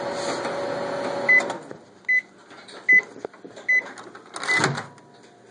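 Microwave oven running with a steady hum, shutting off about one and a half seconds in, followed by five short high beeps that signal the end of the cycle. A sharp clunk near the end as the oven door is opened.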